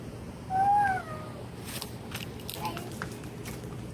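A cat meows once, a drawn-out call that rises and then falls, about a second in. It is followed by a few light clicks and taps.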